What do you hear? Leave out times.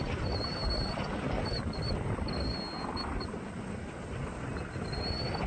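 Boeing CH-47F Chinook tandem-rotor, twin-turboshaft helicopter running: a loud, deep pulsing rumble from rotors and engines, with a thin high whine that comes and goes.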